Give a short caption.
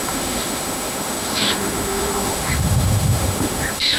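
Heine's Short-toed Lark giving a few short, dry, buzzy calls, scattered and spaced apart.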